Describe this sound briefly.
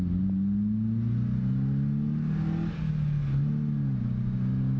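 Secma F16 sports car's engine heard from the cockpit, accelerating through several gear changes, the pitch climbing and dropping back at each shift.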